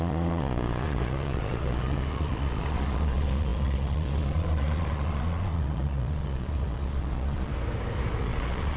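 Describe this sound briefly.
Motorbike engine running on the move.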